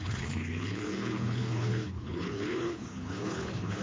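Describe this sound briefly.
Monster truck engine revving hard, its pitch swinging up and down several times.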